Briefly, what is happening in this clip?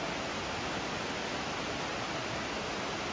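Waterfall of spring water gushing out of a rock face into a river, a steady, even rush of falling water.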